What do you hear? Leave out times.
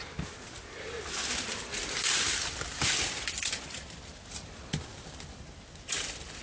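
Irregular bouts of rustling and crinkling.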